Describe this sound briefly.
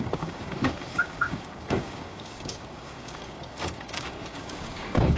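Someone settling into a car seat with rustling and a few knocks.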